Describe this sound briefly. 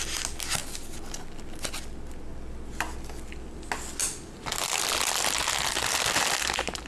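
Plastic packaging crinkling and being torn open.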